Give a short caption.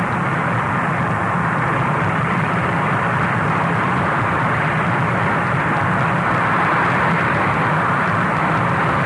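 V-2 rocket's liquid-oxygen and alcohol engine firing on a static test stand.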